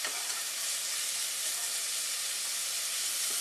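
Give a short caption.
Shredded dried daikon (kiriboshi daikon) sizzling in oil in a nonstick frying pan.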